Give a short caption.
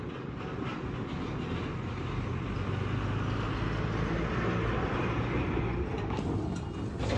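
Heavy diesel goods trucks, Tata trucks among them, passing one after another close by: a steady engine drone with tyre noise on the road.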